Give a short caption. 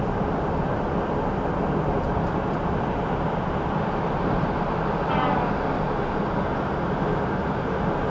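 Steady road and engine noise from inside a vehicle cruising on a motorway, with a thin high whine throughout.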